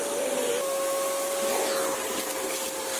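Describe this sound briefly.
Wet/dry shop vacuum running steadily, its hose sucking rat droppings and nest debris out of a car's engine bay. A whistling tone runs over the motor's rush.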